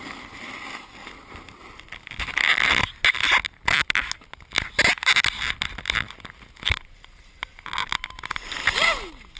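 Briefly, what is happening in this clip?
A snowboard sliding and scraping over packed snow, heard through an action camera's microphone as a steady hiss.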